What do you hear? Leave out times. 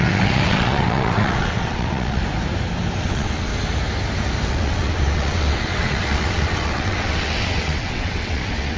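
Train running past.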